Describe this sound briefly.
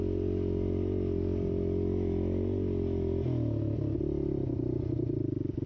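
Quad (ATV) engine running under way, its pitch rising and falling as the throttle is worked.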